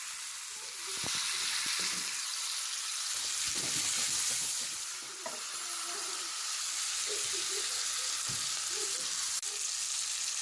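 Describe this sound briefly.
Marinated chicken pieces sizzling in melted butter in a stainless steel pan, a steady frying hiss as water cooks out of the chicken.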